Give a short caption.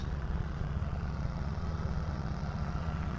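Yamaha Mio scooter's small single-cylinder engine running at a steady, even pace while riding along.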